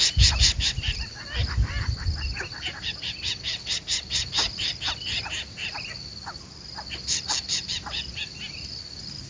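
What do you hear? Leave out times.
Insects trilling steadily in a high, pulsing drone.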